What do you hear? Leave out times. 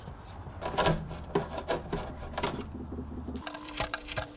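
Hand wood chisel paring and scraping poplar to cut a shallow hinge mortise: a run of short, irregular scrapes and clicks, with the metal hinge handled as it is fitted into the recess.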